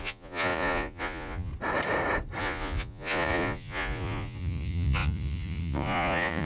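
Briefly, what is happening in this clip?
Mountain bike rattling and clicking as it rolls over a leaf-covered dirt trail.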